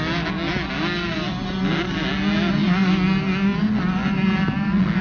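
Several 125 cc two-stroke motocross bikes racing, their engines revving up and down, over a steady low hum.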